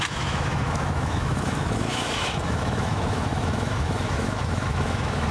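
The 300cc water- and air-cooled engine of a double-rear-axle cargo trike (motocarguero) running steadily at idle.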